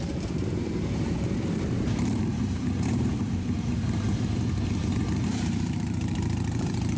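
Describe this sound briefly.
Several motorcycle engines, Harley-Davidson V-twins among them, running as the bikes roll slowly past one after another.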